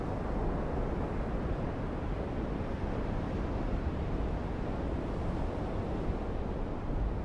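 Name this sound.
ocean surf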